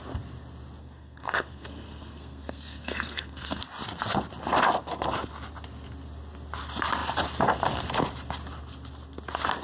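Paper pages of a picture book being handled and turned: crisp rustling and flapping in several bursts, loudest about four and a half seconds in.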